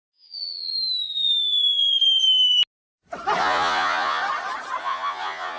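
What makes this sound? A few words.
crowd laughter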